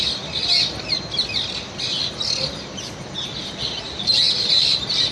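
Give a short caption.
Many small birds chirping and twittering in busy, uneven bursts.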